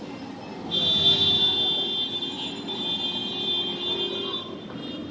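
A vehicle horn held for about four seconds as one steady blare, starting about a second in, over a steady rumble of street traffic.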